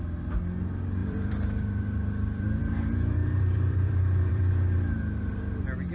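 Boat engine running in gear under throttle while the hull is driven up onto the trailer bunks; its pitch rises about half a second in, holds, then drops back near the end.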